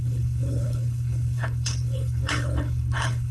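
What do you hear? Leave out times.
Irregular small plastic clicks and ticks from fingers handling a compact camera while fitting its battery, over a steady low electrical hum.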